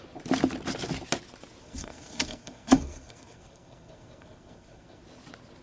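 Pages of a glossy paper booklet being flipped and handled, a quick run of rustles and taps with one sharper snap about two and a half seconds in, then quiet.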